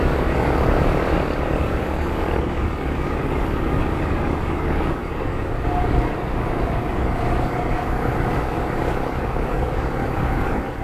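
Motorcycle on the move: a steady, loud rush of wind on the rider's microphone over the engine running, with a faint tone that rises slowly through the second half.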